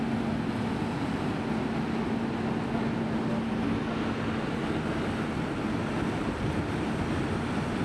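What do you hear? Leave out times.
Large farm tractors' diesel engines running as the tractors drive slowly past, with a low engine hum that rises and fades, under heavy wind noise on the microphone.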